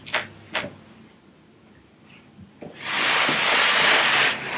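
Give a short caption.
Tall wooden cabinet being walked and slid across carpet by hand.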